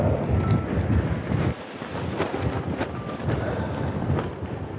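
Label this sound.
wind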